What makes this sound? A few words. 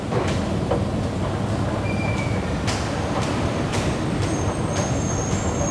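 escalator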